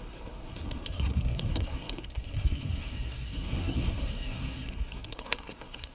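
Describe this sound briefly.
Trek Fuel EX full-suspension mountain bike ridden along a dirt singletrack, heard from a camera on the rider. Its tyres make a steady low rumble on the dirt, with many short rattles and clicks from the bike.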